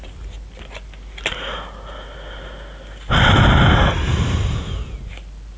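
A woman's heavy sigh: one long, noisy breath out about three seconds in, loud at first and fading over about a second and a half.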